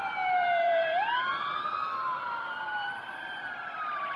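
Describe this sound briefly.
Sirens of a police escort.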